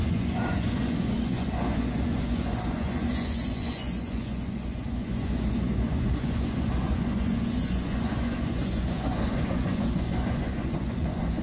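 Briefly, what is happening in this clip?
BNSF double-stack intermodal freight train rolling past: a steady low rumble of steel wheels on rail, with brief high wheel squeals a few times.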